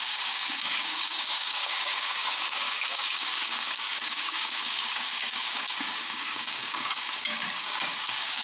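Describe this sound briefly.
Semolina puris deep-frying in hot oil in a small kadai: a steady sizzle with scattered sharp pops and clicks as a perforated metal skimmer turns them.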